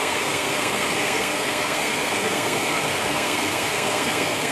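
A 20-horsepower electric motor running steadily at speed: an even running noise with a faint steady hum underneath.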